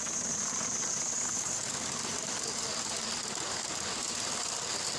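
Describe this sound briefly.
Ride-on miniature railway train rolling past close by, its wheels rattling and clicking along the track, with a steady high hiss over it.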